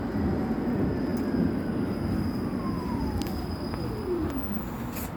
Sound effects > Vehicles
A tram is passing by, slowing down speed to a stop. Recorded in Tampere with a samsung phone.